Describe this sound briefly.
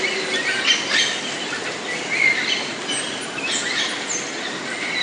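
Many birds chirping and calling over one another in a busy, continuous chorus of short, high notes, over a steady background hiss.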